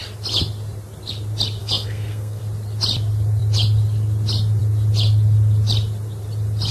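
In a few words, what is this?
bird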